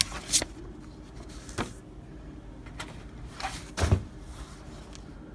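A stack of printer paper handled and lifted from a copier tray: a few brief rustles and soft taps, with a duller thump about three and a half seconds in.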